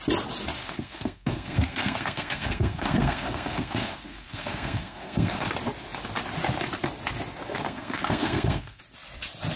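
Hands rummaging through packed items in a box: packaging rustling and crinkling, with scattered knocks as items are moved about.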